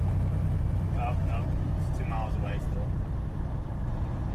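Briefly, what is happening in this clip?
Steady low drone of a semi truck's engine and tyres heard from inside the cab while cruising at highway speed. Brief snatches of speech come and go over it.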